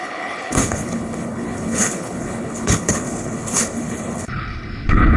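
A few sharp clicks and taps, then a loud thud about four and a half seconds in followed by a fading low rumble: a lump of snow slime dropped onto a tabletop.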